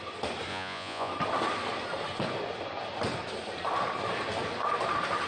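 Bowling alley: a ball rolling down a wooden lane with a low rumble, and the clatter of balls and pins, with several sharp knocks; the loudest come about two and two and a half seconds in.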